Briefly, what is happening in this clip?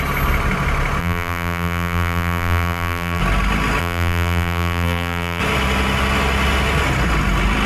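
Transbus Trident double-decker bus engine idling, heard from inside the lower saloon.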